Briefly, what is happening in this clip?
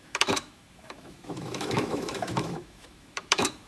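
Domestic electric sewing machine stitching a short seam in stop-start runs: a few brief bursts.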